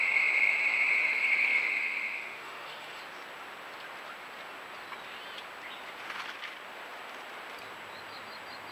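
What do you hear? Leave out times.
Insects trilling steadily at a high pitch.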